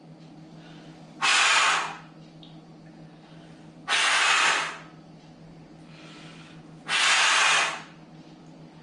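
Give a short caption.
A man's forceful, hissing breaths blown out through the mouth as a vocal warm-up exercise.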